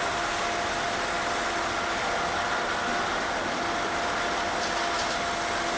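An engine running steadily under a constant hiss, with a steady even-pitched hum.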